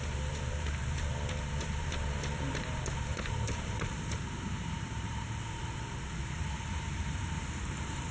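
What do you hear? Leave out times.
Outdoor ambience with a steady low rumble.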